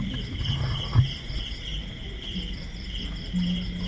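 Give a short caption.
Crickets chirping in a steady, fast pulsing trill, with a few short knocks and a low hum that comes and goes.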